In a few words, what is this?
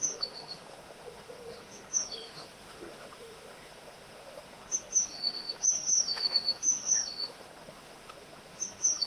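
pigeon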